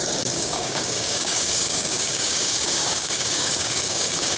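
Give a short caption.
Small river prawns, coated in chilli powder, turmeric and salt, sizzling steadily in hot oil, with a few faint clicks and pops.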